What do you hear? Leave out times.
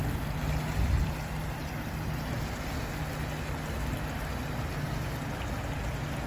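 Steady rush of a small creek spilling over rocks, with a low rumble underneath.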